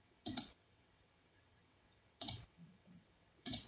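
Three computer mouse button clicks, short and sharp, about half a second in, about two and a half seconds in and near the end, with silence between.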